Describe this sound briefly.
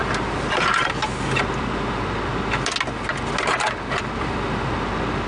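Plastic wiring-harness plugs and loose wires rattling and clicking against the plastic surround of an empty radio slot as they are pulled out and pushed back. The clicks come in several short bursts over a steady low hum.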